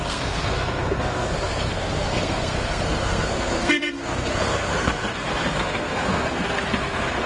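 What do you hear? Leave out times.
Four-wheel-drive off-road vehicles' engines running under load as they drive through a muddy, snow-covered track, a steady rumble mixed with tyre and mud noise.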